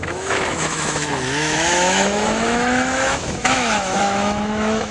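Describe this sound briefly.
Sports car engine driven hard through a cone course, its pitch rising and falling several times as the driver accelerates and lifts.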